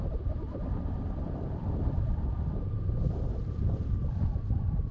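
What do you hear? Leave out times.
Airflow over the microphone of a camera mounted on a hang glider in flight: a heavy, gusty wind rumble, strongest in the low end. A faint steady high tone runs underneath.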